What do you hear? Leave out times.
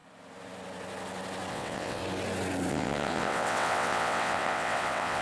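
Scania R580 truck's straight-piped V8 diesel engine as the truck drives past and pulls away.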